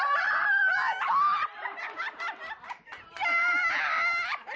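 A group of people laughing and shrieking in excitement, with a name shouted out about a second in.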